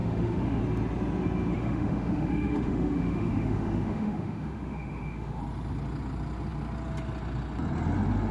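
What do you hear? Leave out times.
Hidromek 102B backhoe loader's diesel engine working hard, rising and dropping back several times as it scoops and loads soil.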